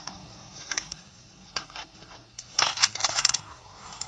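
Small plastic toy cars clicking and clattering against each other as they are pushed by hand and tipped over, with a quick run of louder clicks about three seconds in.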